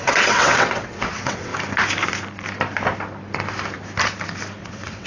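Paper and foil rustling as a glossy magazine is opened and its pages turned and flattened by hand beside a crinkly foil toy packet, densest in the first second, with a single sharp tap about two seconds in.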